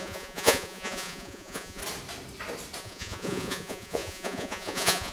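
Wooden chess pieces being set down on boards and chess clock buttons being pressed: a scatter of sharp clicks and knocks, the loudest about half a second in.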